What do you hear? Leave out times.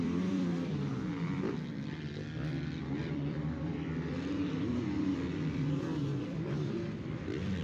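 Motocross bikes racing around a dirt track, their engines revving up and down as the riders open and close the throttle. Several bikes are heard at once.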